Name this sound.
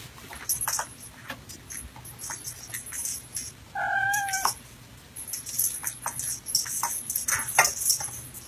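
cat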